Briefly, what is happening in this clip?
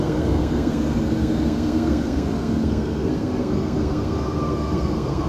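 Traction motor whine of a KAMAZ-6282 electric bus, heard from inside the cabin. The whine rises as the bus pulls away.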